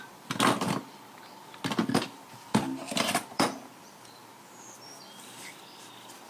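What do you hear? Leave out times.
Spring clamps being unclipped from a flywheel one at a time and set down on a sheet-metal bench.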